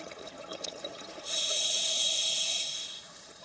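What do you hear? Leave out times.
Scuba diver breathing through a regulator underwater.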